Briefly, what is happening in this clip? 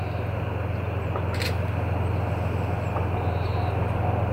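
Distant JR Freight DF200 diesel-electric locomotive hauling a freight train, heard as a low steady drone that grows slowly louder as it approaches.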